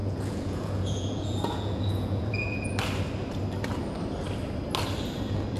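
Badminton rally: sharp racket strikes on the shuttlecock every second or two, with short squeaks of shoes on the court floor, over a steady low hum.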